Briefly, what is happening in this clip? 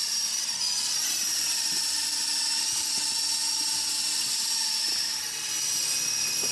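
Double Horse 9053 coaxial RC helicopter in flight: the whine of its small electric motors and rotors. The high pitch wavers up and down, and the sound swells and fades as the helicopter moves around.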